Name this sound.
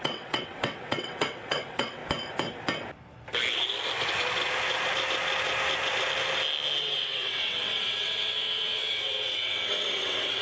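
hammer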